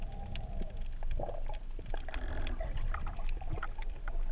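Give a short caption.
Underwater sound picked up by the camera in its waterproof housing.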